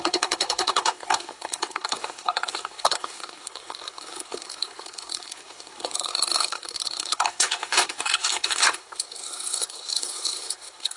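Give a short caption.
Metal parts of a hand drill clicking and knocking as it is reassembled by hand.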